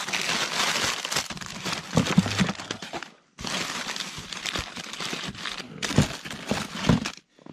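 Plastic food wrappers and packets crinkling and rustling as a hand rummages through a bag of snacks and instant noodles. It comes in two long stretches with a brief pause about halfway, and a few dull knocks among them.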